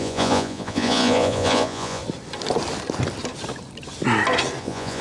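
Handling noises aboard a plastic fishing kayak: scattered knocks, scrapes and rustles as a redfish is measured on a measuring board and lifted with a fish grip. The loudest clatter comes about a second in.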